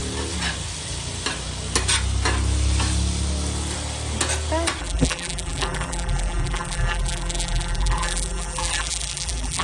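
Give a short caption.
Chicken pieces sizzling in teriyaki sauce on a flat-top griddle.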